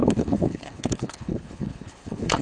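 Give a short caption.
Brass clock bezels and their glasses clinking and knocking against each other as they are handled, in irregular clicks and rattles over a low background rumble.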